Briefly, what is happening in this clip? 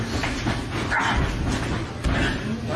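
Short, indistinct vocal cries with a few dull knocks while fighters grapple on a ring mat; no words can be made out.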